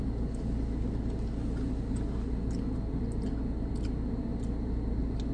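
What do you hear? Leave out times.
Steady low rumble of a car heard inside its cabin, with a few faint crunches of a small vanilla cookie being chewed.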